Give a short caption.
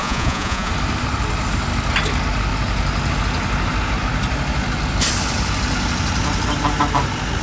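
Heavy diesel engines of earthmoving machinery running steadily, with a few short sharp clicks or clanks.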